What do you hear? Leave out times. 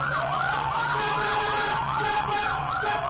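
Sirens sounding together.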